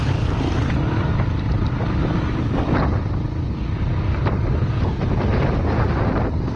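Dirt bike engine running steadily while riding a dirt trail, with wind buffeting the camera microphone.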